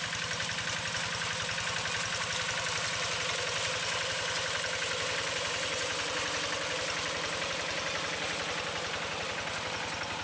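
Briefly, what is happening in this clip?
Two-wheel hand tractor's single-cylinder diesel engine running steadily with a knocking beat as it pulls its cage wheels through paddy mud.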